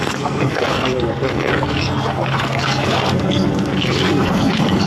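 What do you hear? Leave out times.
Water splashing and sloshing in irregular strokes.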